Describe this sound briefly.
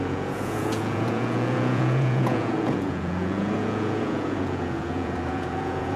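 1987 Mercedes-Benz 240 GD G-Wagen's four-cylinder diesel engine pulling away and accelerating through the gears, its note climbing again and again, in several stretches with quieter road noise between them.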